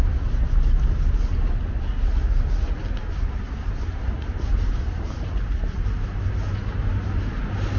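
Outdoor background: an uneven low rumble with a steady hiss above it, as picked up by a walking camera's microphone.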